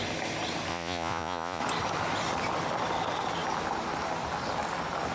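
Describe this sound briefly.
Footsteps crunching on a sandy gravel path, an irregular run of short crunches.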